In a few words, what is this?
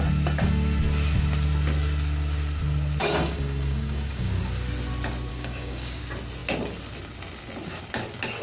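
frying pan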